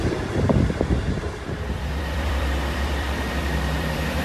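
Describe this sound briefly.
A South Western Railway diesel multiple unit running past and away.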